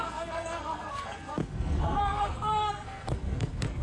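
Airstrike explosions in a phone recording: one sharp bang about one and a half seconds in followed by a low rumble, then three quick sharp bangs near the end. People's voices can be heard in the street throughout.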